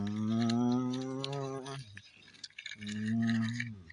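A person's voice drawing out a long "wow", then a second shorter held call about three seconds in, with light clicking and rattling of a small plastic toy truck being pushed over gravel.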